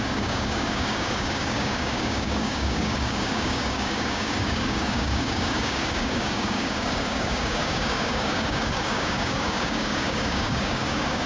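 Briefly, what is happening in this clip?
Heavy tropical downpour hissing steadily.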